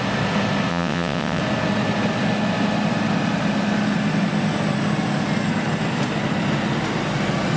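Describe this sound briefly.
Heavy diesel farm machinery working, a telehandler and big tractor, with the engine note rising and falling as they rev under load. A faint high whine rises and falls along with it.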